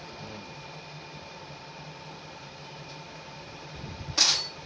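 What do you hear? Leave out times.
Hand tool and loose screws clinking and scraping on a steel panel.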